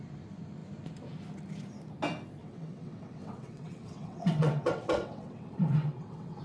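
Small kitchen knife clinking against a ceramic plate while a tomato is cut by hand: a few short sharp clicks, a cluster of them about halfway through, over a steady low hum.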